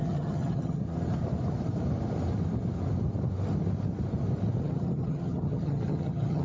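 Motorcycle engine running steadily as the bike rides slowly through traffic, heard from on the bike.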